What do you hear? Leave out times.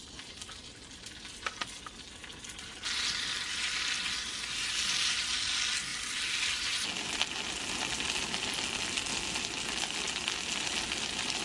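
Kimchi sizzling as it stir-fries in oil in a frying pan.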